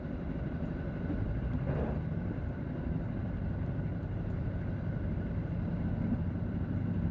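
JR Central KiHa 85 diesel railcar under way, heard from inside the car: steady drone of its Cummins diesel engines with wheel and rail noise, slowly growing louder. A brief rushing swell comes about two seconds in.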